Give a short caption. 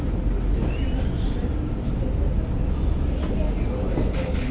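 Steady low rumble inside a London Eye passenger capsule, with faint voices and a few small clicks.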